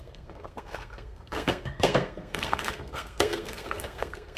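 Crinkling and rustling of plastic packaging being handled and opened, in irregular short bursts.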